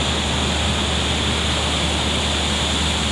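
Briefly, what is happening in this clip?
Steady rushing of splashing water from a large outdoor fountain, over a steady low rumble.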